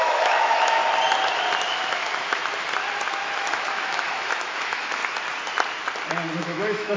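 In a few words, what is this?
audience applause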